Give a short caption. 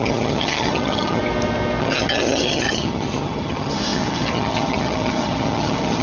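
Ramen noodles being slurped and chopsticks clicking against the bowl, in several short noisy bursts over a steady low background hum.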